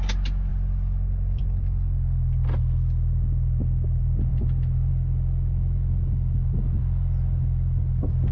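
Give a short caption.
Mercedes-AMG A35 sedan's turbocharged 2.0-litre four-cylinder engine and exhaust, heard from inside the cabin while driving: a steady low drone with road noise.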